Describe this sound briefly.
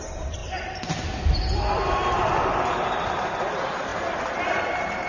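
Volleyball rally: a few sharp smacks of hands striking the ball.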